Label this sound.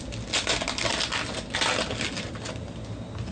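card pack wrapper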